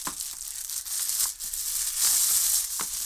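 Thin clear plastic wrapping crinkling and rustling as it is pulled off a bread maker, with a few sharp crackles, loudest about two seconds in.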